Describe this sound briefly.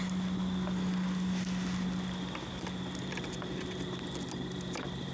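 Insects chirping in a fast, pulsing evening chorus.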